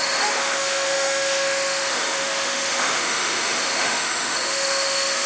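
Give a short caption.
Canister vacuum cleaner running steadily, its motor giving a constant whine over the rush of air.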